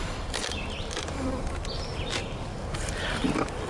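Honeybees buzzing faintly around an open hive, with a few light clicks and knocks scattered through.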